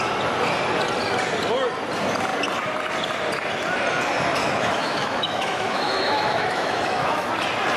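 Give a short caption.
Gym din during a basketball game: basketballs bouncing on a hardwood court amid steady background chatter of players and spectators.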